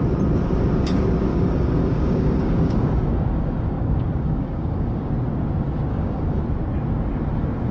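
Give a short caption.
Steady in-flight cabin noise of a Boeing 787-9 airliner: a continuous rumble of engine and airflow, with a couple of faint ticks.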